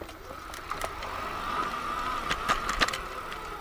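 Bafang Ultra Max 1000 W mid-drive motor on a fat-tire ebike whining under load as it pulls from a standstill up a short, steep hill in first gear, the whine rising slightly and growing louder. A few sharp knocks come through about a second in and again near the end.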